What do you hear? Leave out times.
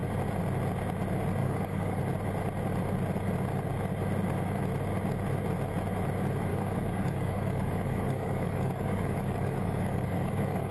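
Ultralight airbike's engine and pusher propeller running steadily in cruise flight: a loud, even drone that holds the same pitch throughout.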